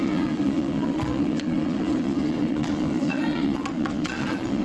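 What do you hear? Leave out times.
Wooden spatula stirring eggs in a stainless steel skillet, scraping the pan with scattered short clicks, over a loud steady hum from a running appliance.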